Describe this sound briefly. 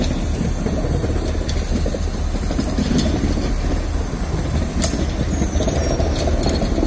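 Trem Rio-Minas passenger coaches rolling slowly along the track during shunting: a steady low rumble, with a few sharp clicks.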